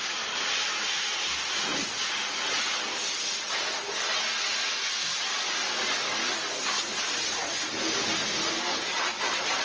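Water jetting from a hose spray nozzle, a steady loud hiss as it rinses out the inside of an emptied metal outboard test tank.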